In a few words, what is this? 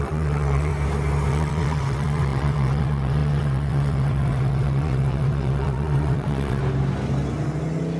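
vehicle engine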